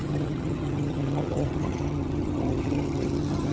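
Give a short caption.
A boat engine running at a steady low drone.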